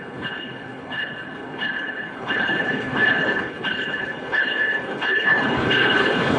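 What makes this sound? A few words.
train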